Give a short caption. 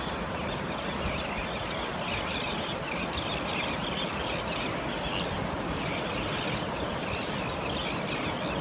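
A flock of terns giving many short, high calls over the steady rush of ocean surf.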